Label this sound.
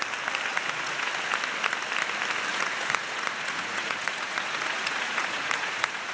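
audience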